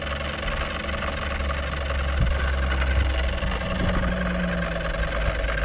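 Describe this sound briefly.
An outboard motor running steadily at low revs.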